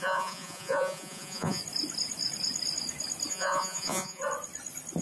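Night insects, crickets, chirping steadily in a high, pulsing trill. Over them come a few short vocal sounds from a person and two sharp knocks, the second, about four seconds in, the loudest.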